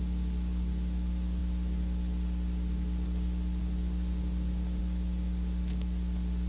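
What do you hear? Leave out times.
Steady electrical hum with a constant hiss over it, the blank sound track of a silent film transfer, broken only by a few faint clicks.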